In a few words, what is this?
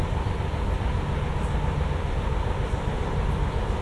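train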